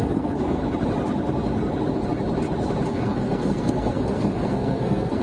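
Steady road and engine noise inside a car cruising at highway speed.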